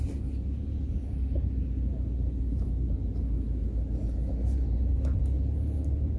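Wind buffeting an outdoor microphone: a steady, fluctuating low rumble. A few faint clicks are heard during it.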